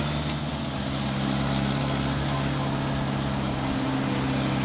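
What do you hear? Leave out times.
Farm tractor's diesel engine running steadily as the tractor drives along a dirt track.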